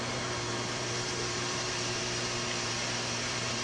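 Homemade HHO electrolysis cell of stainless steel plates in baking-soda water, running at about 20 amps: a steady fizzing hiss from the gas bubbles, growing a little brighter after about a second as the foam builds. A low electrical hum runs underneath.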